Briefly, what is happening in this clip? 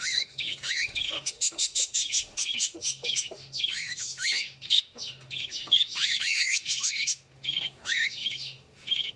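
Aviary cockatiels and budgerigars calling at once: a dense, unbroken chatter of squawks and chirps.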